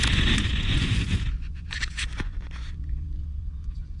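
A car moving through deep snow, heard from a camera held outside the window: loud rushing, scraping noise of wind and snow over a low rumble. About a second in, the rushing stops and only the steadier, muffled low rumble of the moving car remains, heard from inside the cabin.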